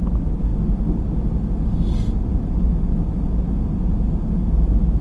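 Low, steady rumble of a RAM 3500's 6.4 HEMI V8 engine and tyres, heard from inside the cab as the truck rolls slowly over snow, with a brief hiss about two seconds in.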